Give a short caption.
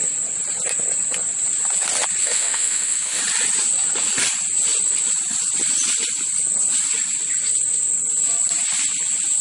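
Insects in the undergrowth keeping up a steady high-pitched buzz, with a few sharp clicks scattered through it.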